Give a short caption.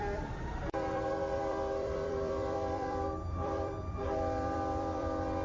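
Truck-mounted train horn blowing a loud, held multi-note chord.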